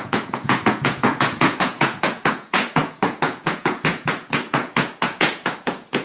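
A toddler's sparkly plastic dress-up high heels clacking on a hardwood floor in quick, even steps, about five clacks a second.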